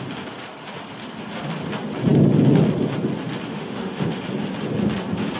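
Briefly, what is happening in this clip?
Thunder rumbling over steady rain.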